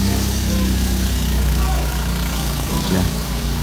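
Steady low engine hum, like a motor idling, running throughout.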